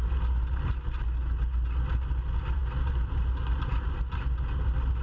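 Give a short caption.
Steady, loud low rumble of wind buffeting a bicycle-mounted GoPro Hero 3 Black's microphone while riding, mixed with the sound of nearby car traffic.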